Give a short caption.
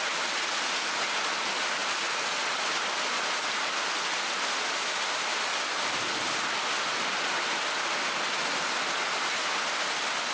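Heavy rain falling steadily in a thunderstorm, a constant even hiss of downpour.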